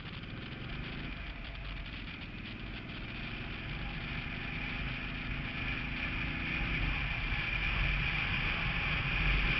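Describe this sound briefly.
A vehicle's engine accelerating through the gears: the revs climb.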